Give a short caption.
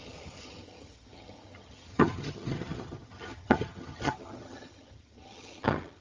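Hands fitting a new bathroom tap to a vanity.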